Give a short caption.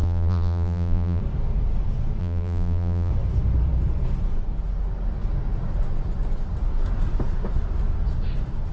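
Double-decker bus driving along, heard from inside on the upper deck: a steady low engine and road rumble.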